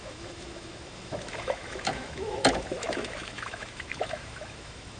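Water splashing and slapping close beside a kayak as a hooked pickerel thrashes at the surface while being reeled in. The splashes come in an irregular run, with one sharp, loud splash about two and a half seconds in.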